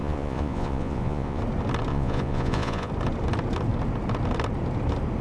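Road noise heard from inside a moving pickup truck's cab: a steady engine and tyre rumble on a snow-covered road, with faint knocks and rattles over bumps. It cuts off suddenly near the end.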